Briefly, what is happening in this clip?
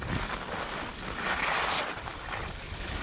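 Wind buffeting an action camera's microphone as a skier descends, with the hiss of skis scraping across packed snow swelling in repeated surges through the turns.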